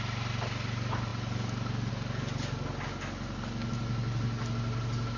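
Car engine running steadily: a low, even hum.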